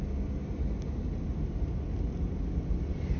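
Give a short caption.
Car moving along a road, heard from inside the cabin.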